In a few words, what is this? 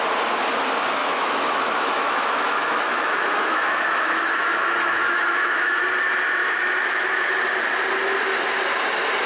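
electric train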